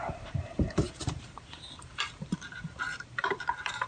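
Handling noises of a plastic LED uplight and its power cable: scattered clicks and rubbing, with a quick run of sharper clicks near the end as the cable plug and the light's open hatch are handled.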